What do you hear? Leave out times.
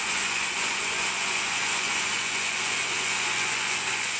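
Large vertical band sawmill running and cutting wadang timber as the carriage feeds a plank through the blade: a steady, even noise of the blade in the wood.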